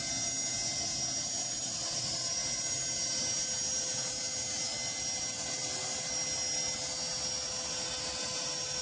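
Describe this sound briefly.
Electric CopterX 450 RC helicopter in flight: the brushless motor and spinning rotor blades make a steady, high-pitched whine.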